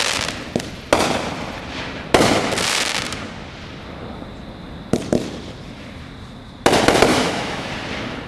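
Aerial fireworks launching and bursting overhead: about eight sharp bangs at uneven gaps, some in quick pairs or triples. Several bangs trail off in about a second of hissing crackle.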